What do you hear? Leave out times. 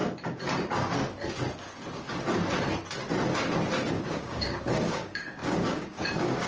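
Hand saw cutting a wooden floorboard in quick strokes, mixed with hammer blows on brick.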